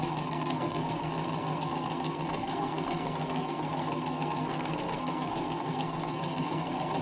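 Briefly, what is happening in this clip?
Domestic sewing machine running at a steady speed, stitching free-motion embroidery through a free-motion presser foot.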